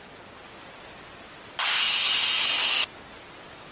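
A burst of radio static on the aircraft's headset audio feed, about a second long, starting sharply about two seconds in and cutting off abruptly, over a low steady hiss.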